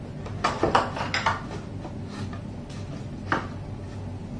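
Scattered light knocks and clatter of wooden bed slats and a wooden spacer being handled and set against a bed frame rail, a small cluster about half a second in and single taps later.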